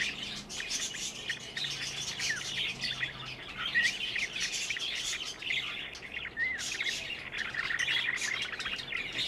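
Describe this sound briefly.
A flock of budgerigars chattering and warbling without pause.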